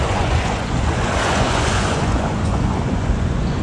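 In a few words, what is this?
waves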